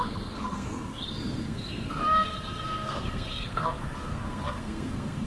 On a wooded headland at the northern end of the reservoir. Sunny spring day.